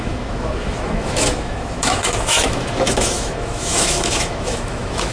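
Restaurant kitchen clatter: scattered light clicks and knocks of utensils and equipment being handled, over a steady low hum.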